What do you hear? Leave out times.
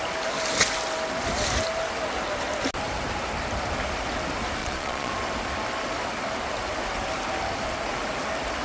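Fast-flowing shallow river rushing over rocks, a steady wash of water noise, with wind buffeting the microphone. A faint steady tone comes and goes in the background.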